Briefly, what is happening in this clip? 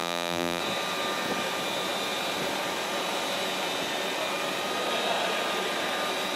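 Electric rotary polisher running with a foam pad on a car body panel.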